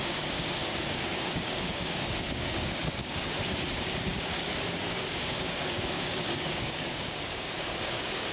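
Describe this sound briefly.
Tropical-storm wind blowing hard through palm trees, with rain and wind buffeting the microphone: a steady, loud rushing noise with no letup.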